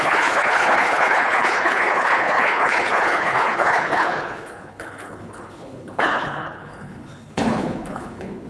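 Spectators cheering and clapping after a point, a dense crowd noise that fades away about four and a half seconds in. Then come a few sharp clicks of a celluloid table tennis ball on bat and table as the next rally starts.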